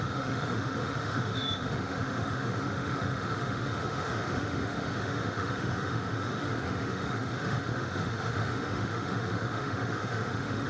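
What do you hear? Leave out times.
Kawasaki Ninja 400's parallel-twin engine held at full throttle near top speed, its pitch slowly rising as the bike pulls toward about 196 km/h, mixed with steady wind rush.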